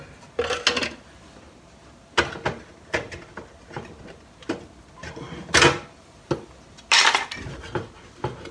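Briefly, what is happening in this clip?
Irregular knocks, clunks and scraping of wood and metal inside an antique steel safe as a hand works at a wooden support and a stuck metal drawer box.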